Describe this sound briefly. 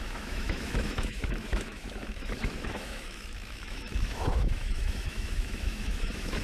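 Mountain bike riding over a dirt and rocky singletrack: tyres rolling on dirt and stones and the bike rattling over bumps, with a low rumble throughout.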